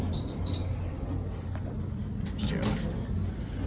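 Steady low hum inside a Montgomery hydraulic elevator car, with a few short clicks about two and a half to three seconds in.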